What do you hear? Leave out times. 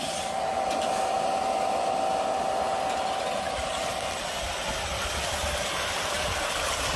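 Tube-well electric pump running.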